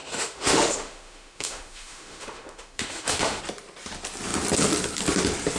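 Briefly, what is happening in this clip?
A large cardboard shipping box being unsealed by hand: packing tape pulled off and the flaps folded open.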